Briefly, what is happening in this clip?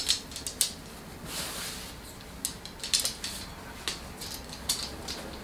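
Irregular light clicks, clinks and rustles of small objects handled on a cluttered table.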